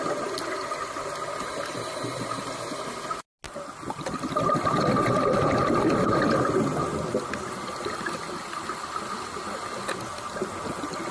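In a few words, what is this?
air bubbles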